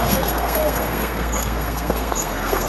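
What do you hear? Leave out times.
Children's voices chattering in the background over outdoor ambience, with a steady low hum underneath.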